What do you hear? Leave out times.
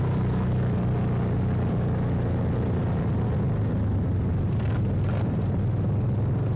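Side-by-side UTV's engine running steadily under load as it drives through a shallow muddy water crossing and over rough rocky ground, heard from the cab.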